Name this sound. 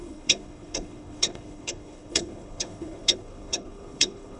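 clock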